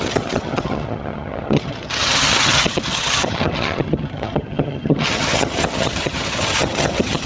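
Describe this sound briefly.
Fireworks going off.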